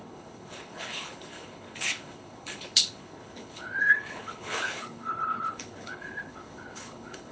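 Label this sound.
whistling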